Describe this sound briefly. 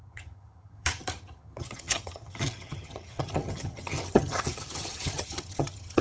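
Plastic shrink-wrap on a cardboard box being slit with a craft knife and peeled off, crinkling and tearing.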